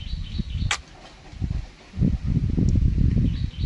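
Low rumbling buffeting on the microphone in two stretches, with one sharp click about a second in. Birds chirp faintly in the background.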